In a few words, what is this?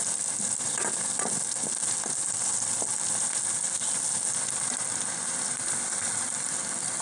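frying onion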